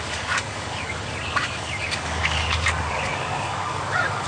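Wild turkeys calling: short, faint, pitch-bending notes come off and on, with a quick string of them near the end.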